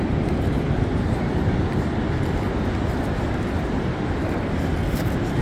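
A steady, even rushing noise with no distinct events: beach ambience of ocean surf breaking off the shore.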